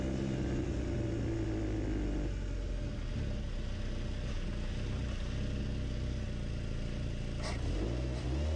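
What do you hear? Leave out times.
Turbocharged Mazda MX-5 NC 1.8 four-cylinder engine heard close up at the turbocharger and open cone intake filter while driving.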